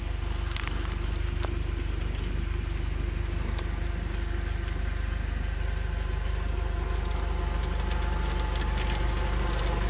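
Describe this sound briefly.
YuMZ-6 tractor's four-cylinder D-65 diesel engine running steadily while powering a rear-mounted forestry winch, a Star 66 truck winch fitted to the tractor.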